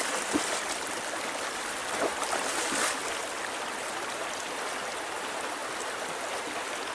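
Fast, shallow trout stream rushing over a riffle: a steady wash of water, with a few short louder sounds in the first half.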